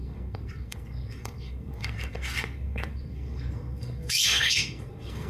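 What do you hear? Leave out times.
Lovebirds squawking.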